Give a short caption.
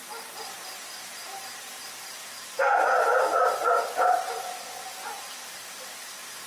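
Dog barking.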